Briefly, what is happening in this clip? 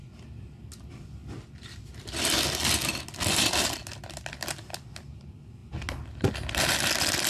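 Loose plastic LEGO pieces clinking and rattling while a plastic parts bag crinkles, as the pieces are handled.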